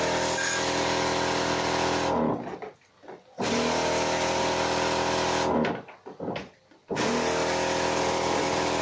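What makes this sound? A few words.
sprayer pump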